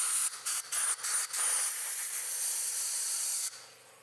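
Compressed-air blow gun blowing out a brake caliper's piston bore to clear out dirt: several short hissing blasts, then a steady blast of about two seconds that cuts off sharply.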